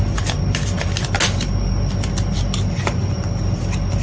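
A tarot deck being shuffled and handled by hand: a run of soft card flicks and clicks, the sharpest about one and a half seconds in, over a steady low hum.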